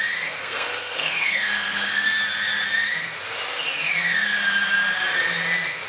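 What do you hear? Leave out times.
Exact PipeCut 170 electric pipe saw running and cutting through pipe, first steel and later copper.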